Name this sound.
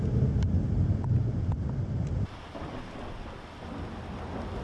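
rain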